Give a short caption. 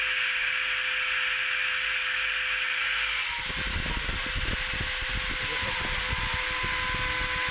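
A high-speed rotary tool, used as the spindle of a DIY CNC mill, runs with a steady high whine and hiss.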